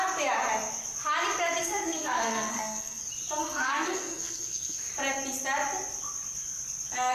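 A woman speaking in short phrases, with pauses, over a steady high-pitched whine that never stops.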